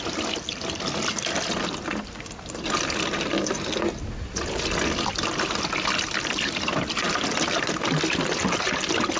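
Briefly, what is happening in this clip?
Distilled white vinegar poured from a plastic gallon jug into a plastic tub holding cast-iron waffle iron parts, splashing and trickling.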